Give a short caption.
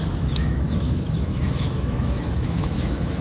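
Cats eating fish from a plate at close range: chewing and lapping, a run of small wet clicks and smacks.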